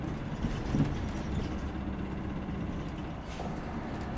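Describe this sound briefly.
Riding inside a 2001 diesel city bus under way: the engine runs steadily under road noise, with occasional knocks and rattles from the body and fittings.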